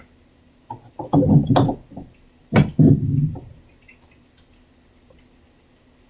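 Painting tools being handled at an oil palette and easel, clicking and knocking: a few light ticks in the first two seconds, then one sharp knock about three seconds in, each followed by brief duller rubbing.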